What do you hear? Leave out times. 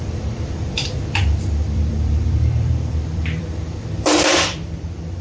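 Hand tools and metal engine parts being handled on a workbench: scattered light clicks and taps.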